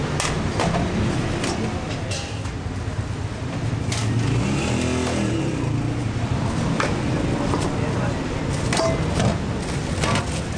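Busy street ambience: steady traffic rumble and background voices, with an engine rising in pitch as a vehicle passes about four and a half seconds in. Scattered sharp clicks and clinks are heard throughout.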